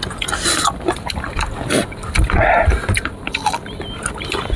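Close-up eating sounds of a person chewing sour fruit: a run of short crunches and wet mouth clicks, with a louder wet smacking or slurping burst about two and a half seconds in.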